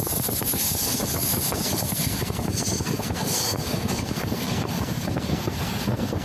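Passenger train running at speed, heard from inside a carriage at the window: a steady rumble of the wheels on the rails with frequent light clicks, and wind rushing over the microphone.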